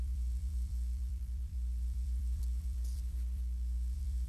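Steady low electrical hum of a lit neon sign, with a faint sizzle and a couple of light crackles around the middle.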